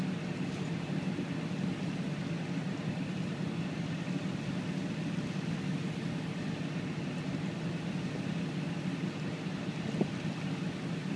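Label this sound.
boat engine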